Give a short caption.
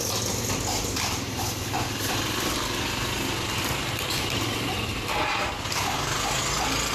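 Stainless-steel rice cups clinking and knocking against each other and the steamer tray as they are lifted out and stacked.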